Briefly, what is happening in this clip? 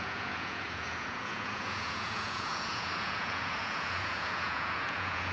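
Steady city road traffic: a constant wash of passing cars.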